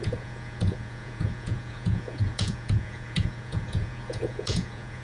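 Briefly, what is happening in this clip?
Computer keyboard and mouse in use: irregular soft keystrokes and clicks.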